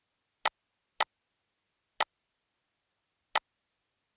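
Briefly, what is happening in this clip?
Computer mouse clicking: nine short single clicks at irregular intervals, the first two close together, with near silence between them.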